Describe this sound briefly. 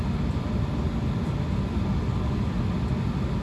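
Steady in-cabin noise of an Embraer E175 regional jet on approach with its landing gear extended: a loud, deep, unbroken rumble of airflow and engines, with a faint steady hum above it.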